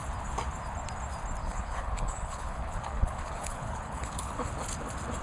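Dogs moving about right beside a handheld microphone: scattered light clicks and taps over a steady low rumble on the microphone, with one sharper knock a little past halfway.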